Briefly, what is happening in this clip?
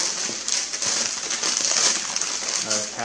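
Gift-wrapping paper crinkling and tearing in irregular bursts as a small present is unwrapped by hand.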